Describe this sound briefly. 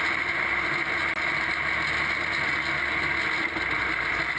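Sand drag buggy engine running with a wavering, lumpy note. A stretch of onboard sound follows, with a loud steady hiss.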